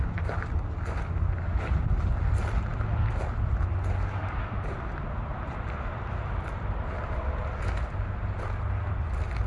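Wind buffeting the phone's microphone as a steady low rumble, with faint footsteps on gravel ticking through it at a walking pace.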